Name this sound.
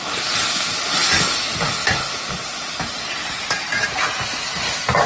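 stir-frying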